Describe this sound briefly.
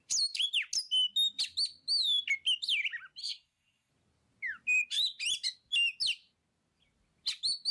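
Oriental magpie-robin (kacer) singing.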